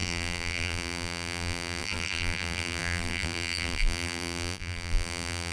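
A handful of sharp clicks and taps, about one and a half to three and a half seconds in, from gear being handled and the camera being shifted in a layout boat. A low wind rumble on the microphone runs underneath.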